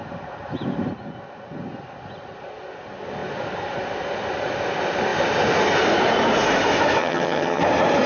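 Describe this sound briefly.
Freightliner Class 66 diesel locomotive hauling a Network Rail engineering train of track machines past at close range.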